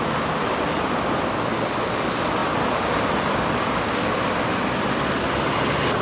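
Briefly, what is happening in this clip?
City street traffic: a steady hum of cars.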